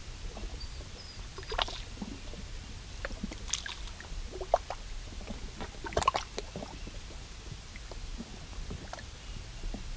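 Small waves lapping and sloshing against the rocks of a lakeshore in scattered, irregular splashes over a low steady rumble.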